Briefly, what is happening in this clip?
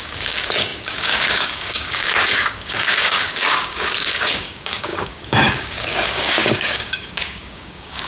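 Hands kneading, stretching and squeezing slime packed with glitter, sequins and small beads, making a run of irregular crackles and squishes.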